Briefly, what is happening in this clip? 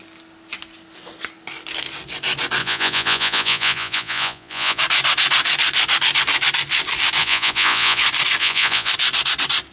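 Sandpaper rubbed by hand in fast back-and-forth strokes along the rusty steel blade of a 1913 pattern bayonet, scouring off the rust.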